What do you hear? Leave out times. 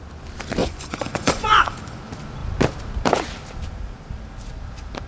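A man kicking a bag across asphalt.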